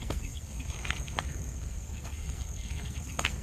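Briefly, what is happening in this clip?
Outdoor ambience: a steady low wind rumble on the microphone, with scattered faint chirps and a few sharp clicks.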